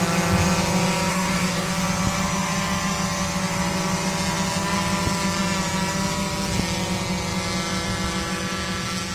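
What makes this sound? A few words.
quadcopter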